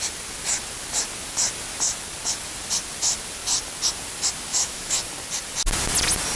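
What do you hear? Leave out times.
European hedgehogs courting.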